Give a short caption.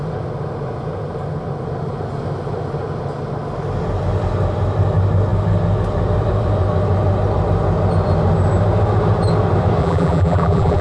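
Class 60 diesel locomotive's eight-cylinder Mirrlees engine running steadily.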